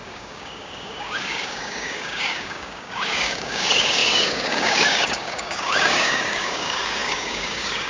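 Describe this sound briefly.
Radio-controlled off-road car driven on loose gravel.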